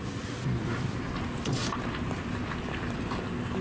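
A car's engine idling, heard inside the cabin as a steady low hum, with one brief sharp noise about two seconds in.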